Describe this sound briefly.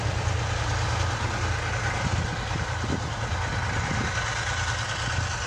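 Armoured military vehicle's diesel engine running steadily, a continuous low drone with a haze of noise over it.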